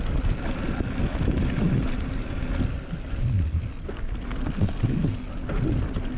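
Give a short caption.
A 27.5-inch mountain bike rolling down a dirt singletrack: tyre and trail noise with wind rushing over the microphone.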